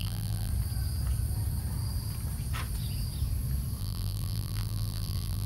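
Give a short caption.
Steady high-pitched chirring of insects.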